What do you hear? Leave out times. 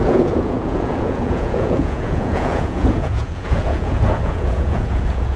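VW California camper van driving over a rough off-road track: a loud, steady low rumble with clatter that swells now and then, and a few sharp knocks.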